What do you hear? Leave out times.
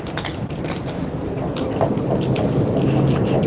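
Cats crunching dry kibble (karikari).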